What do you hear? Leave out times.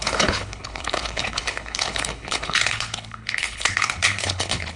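Thin clear plastic bag crinkling and rustling as hands handle and open it, irregular rustles with a few sharper crackles.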